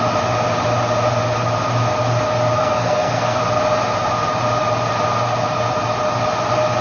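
Automatic carpet washing machine running: a steady mechanical hum and hiss with a constant whine from its motors and rotating brush heads as they scrub foamed carpet.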